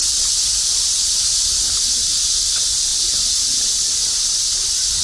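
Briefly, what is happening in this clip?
Steady high-pitched hiss of outdoor ambience over a low rumble.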